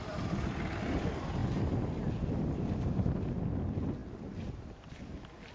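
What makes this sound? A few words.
wind noise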